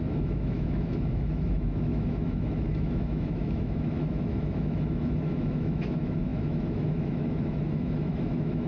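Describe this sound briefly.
Cabin noise of a Boeing 737-500 taxiing: the steady hum of its CFM56 engines at taxi power and the cabin air.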